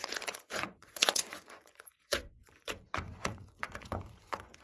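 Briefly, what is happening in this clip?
Hands squeezing and kneading glossy slime mixed with modelling-clay hearts in a plastic tray: wet squelching with dense crackling and popping clicks.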